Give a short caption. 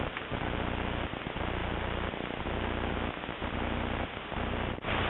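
Steady hiss with a low electrical hum, the noise floor of the recording.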